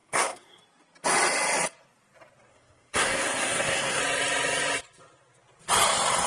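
A hand-held pneumatic tool running in four bursts, the longest about two seconds, as it drives the bolts that hold a gear operator and adapter plate to a butterfly valve's mounting flange.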